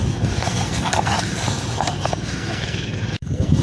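Plastic toy backhoe loader's bucket pushed and scraping through damp sand, with scattered small knocks and crunches. The sound drops out for a moment about three and a half seconds in, then comes back louder.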